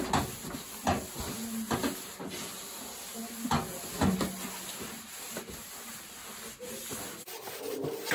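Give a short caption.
Cloth rag wiped over a vintage VW Beetle's steel decklid, with irregular light knocks and clicks of hands and cloth against the sheet metal, a few of them sharper.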